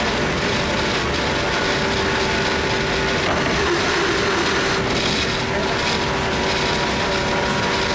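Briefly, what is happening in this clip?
JR 117 series electric train running at a steady speed, heard from on board: a steady whine from its MT54 traction motors and gearing over the continuous rumble of the wheels on the rails.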